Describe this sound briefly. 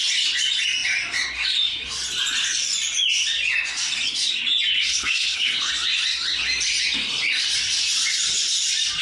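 Budgerigars chattering: a dense, unbroken stream of high-pitched chirps and squawks.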